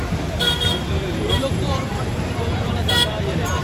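Street procession din: crowd voices over a steady low rumble of traffic. Two brief toots come about half a second in and again about three seconds in.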